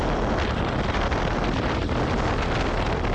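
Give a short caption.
Wind rushing over the microphone with steady engine and road noise from a motorcycle ridden at speed.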